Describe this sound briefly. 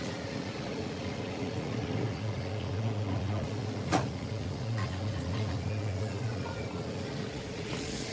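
Mutton sizzling in a pressure cooker, with a few sharp metal clicks and clinks from the cooker lid and a stirring spoon, over a steady low hum.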